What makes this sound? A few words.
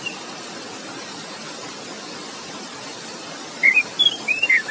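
thrush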